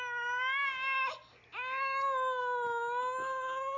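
A baby giving two long, drawn-out wailing cries at a fairly steady pitch. There is a short break between them a little over a second in.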